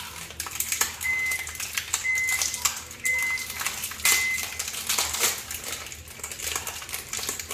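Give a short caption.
Foil-lined Britannia Marie biscuit packet crinkling and crackling as it is handled and biscuits are taken out.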